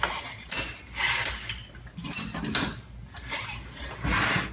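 Steel hand tools clinking and rattling as a screw extractor on a hex-bit extension is worked into a broken exhaust manifold stud, with two sharp ringing metal clinks about a second and about two seconds in, and scraping handling noise between them.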